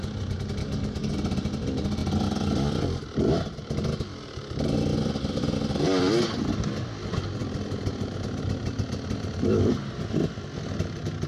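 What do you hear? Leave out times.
KTM enduro motorcycle engines revving in short, repeated bursts, rising and falling in pitch, as the bikes are ridden slowly up a rocky gully. Clatter from the bikes and tyres striking rocks comes between the bursts.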